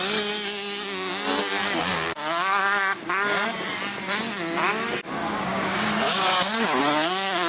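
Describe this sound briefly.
Motocross bike engines revving hard as the bikes race through the track, the pitch rising and falling again and again with throttle and gear changes, several engines overlapping.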